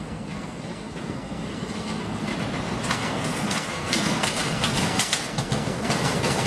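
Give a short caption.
R160B subway train pulling in alongside an elevated platform.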